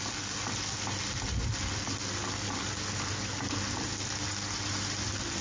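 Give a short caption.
Chopped onions sizzling as they sauté in hot oil and ghee with cumin seeds, garlic and dried red chilies, stirred with a silicone spatula in a nonstick pan. The sizzle is steady, with a few light scrapes and taps from the spatula.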